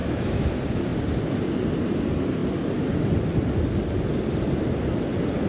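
Rough surf breaking steadily, with wind buffeting the microphone.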